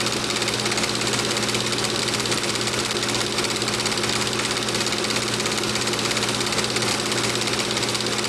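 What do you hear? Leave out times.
Home-movie film projector running at a steady pace, a constant mechanical whirr with a low hum that never changes.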